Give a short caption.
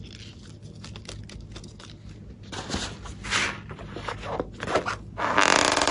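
Rubber balloons being handled and cut open with scissors.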